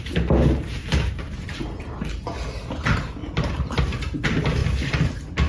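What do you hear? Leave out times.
Hand-eating sounds: fingers squishing and scooping curry-soaked rice on steel platters, with scattered clicks and scrapes against the metal and mouth sounds of eating.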